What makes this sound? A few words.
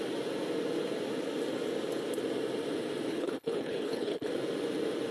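propane burner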